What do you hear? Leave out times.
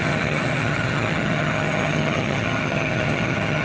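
Jet airliner turbines running at the gate: a loud, steady whine over a low rumble.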